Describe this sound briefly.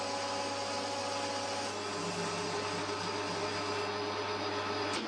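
Warco GH-1330 gear-head lathe running at 460 RPM while taking a turning cut on a 4-inch metal bar: a steady motor hum under several steady whining tones.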